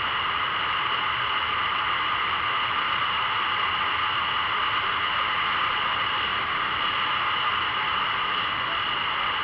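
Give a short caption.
Motorcycle cruising at steady highway speed, heard through a bike-mounted camera: an even rush of wind and road noise with a high, steady ringing tone in it.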